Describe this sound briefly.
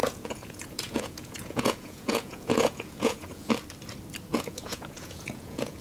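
Close-up eating sounds: crunchy bites and chewing of crispy fried pork belly (lechon kawali) and fried chicken wings, with steady small crackles and mouth clicks.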